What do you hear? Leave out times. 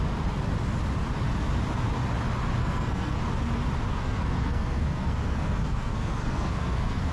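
City traffic on a wide road.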